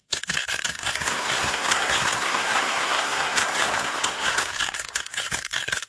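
Rapid crackling and rustling noise: a dense run of clicks with a steadier hiss in the middle.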